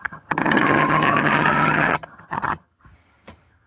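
Something scraped across a wooden workbench: a loud scrape about a second and a half long with a squeak rising in pitch, then two short knocks.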